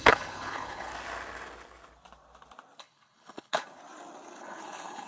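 Skateboard: a sharp clack of the board about half a second in, then its wheels rolling on pavement and fading away. Another sharp clack comes a little past the middle, followed by the wheels rolling steadily.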